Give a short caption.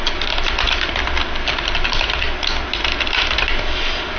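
Typing on a computer keyboard.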